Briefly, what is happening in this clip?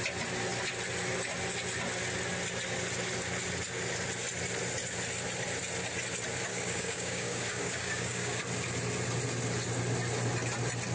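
Small gold ore milling plant running with a steady machinery hum.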